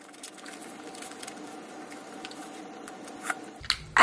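Wet chewing and squishing mouth sounds of a person chewing fresh ghost peppers with the mouth closed, with many small clicks over a faint steady hum.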